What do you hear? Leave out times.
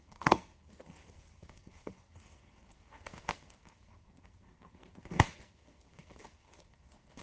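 Packing tape being slit and torn off a cardboard shipping box, with the cardboard flaps rustling and crinkling as they are pulled open. Scattered clicks and snaps run through it.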